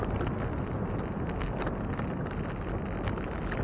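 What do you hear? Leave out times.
Wind buffeting the microphone, mixed with the rolling noise of a moving bicycle.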